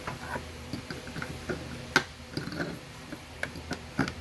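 Irregular small clicks and taps of plastic MC4 solar connectors and cables being handled, with two sharper clicks, about two seconds in and again near the end.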